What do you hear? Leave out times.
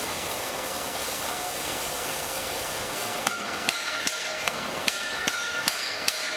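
A 5 cwt Massey power hammer beating white-hot puddled wrought iron, a dense, steady clatter throughout.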